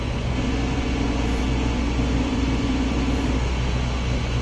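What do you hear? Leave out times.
Creality Ender-3 Pro 3D printer humming steadily from its fans, with on-and-off humming tones from its stepper motors.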